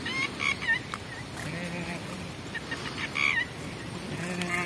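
Background animal calls: short chirps in the first second, then two longer pitched calls, one about two seconds in and one near the end.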